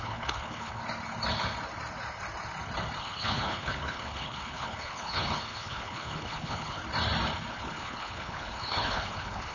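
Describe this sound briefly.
Diesel engine of a rear-loading garbage truck idling steadily while the truck stands parked.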